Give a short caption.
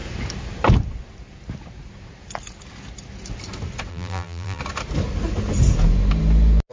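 Steady rain hiss with small clicks around a car.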